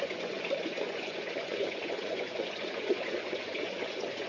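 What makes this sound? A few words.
splashing water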